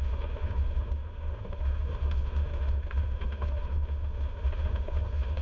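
Mountain bike rolling fast downhill on a leaf-covered dirt trail: a steady deep rumble of wind buffeting the microphone, with tyre noise on the leaves and frequent small rattles and clicks from the bike.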